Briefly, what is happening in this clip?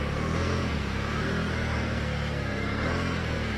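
Can-Am Renegade XMR 1000 ATV's V-twin engine running under load, its pitch rising and falling with the throttle as the quad ploughs through floodwater. Water splashes and sprays around the machine.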